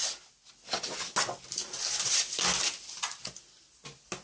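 Sheets of patterned A4 paper rustling as they are handled and moved aside, in a string of short rustles with one louder one about two and a half seconds in.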